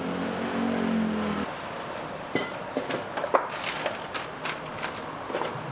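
A road vehicle's engine passing for about two seconds, then a run of sharp knocks and clanks as metal cooking gear is handled.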